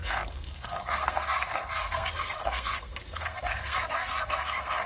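Curry powder and fish frying in hot oil in a metal pot, sizzling loudly while a metal spoon stirs through it. The sizzle grows stronger about a second in.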